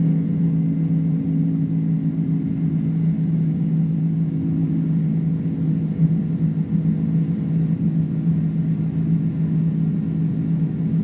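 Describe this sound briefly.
Cabin noise of a Boeing 767-300ER climbing after takeoff: the steady drone of its turbofan engines and rushing air, with a low steady hum.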